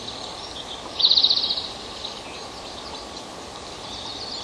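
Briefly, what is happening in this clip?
Bird calls.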